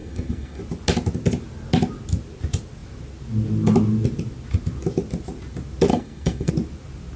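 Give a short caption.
Typing on a tablet's on-screen keyboard: light, irregular taps and clicks, some in quick runs, others spaced out.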